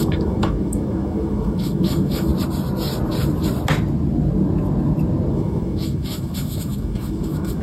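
Paintbrush working watercolour paint and stroking it onto rough cotton rag paper: faint scratchy brush strokes in a few short runs, with one sharp tap about three and a half seconds in.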